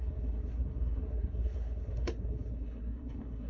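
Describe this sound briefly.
Mercedes-Benz Tourismo coach's diesel engine idling, a steady low rumble heard from inside the passenger cabin, with a faint beeping that comes and goes.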